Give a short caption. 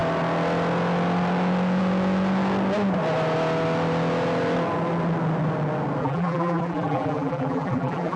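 Ferrari sports car engine running under way, heard inside the cabin over road and wind noise.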